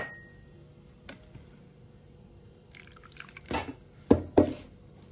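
Wire whisk stirring a wet semolina, curd and water batter in a plastic bowl: squelching, with a few short, sharp knocks, the loudest three a little past the middle.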